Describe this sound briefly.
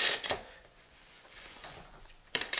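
Ratcheting combination spanner clicking as it is swung back and forth on a motorcycle's rear axle nut to tighten the axle. Two short bursts of ratchet clicks.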